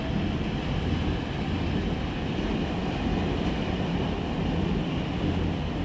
Na Košince, Liben, pedestrian passage
passage under the railroad
9 May, 14:11